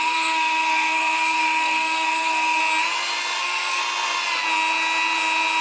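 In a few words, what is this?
rotary tool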